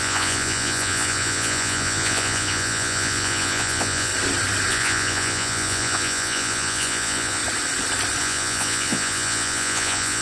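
Tarhana soup simmering in a stainless steel pot while being stirred with a wooden spoon: a steady bubbling, sloshing hiss with a few faint clicks, over a low steady hum.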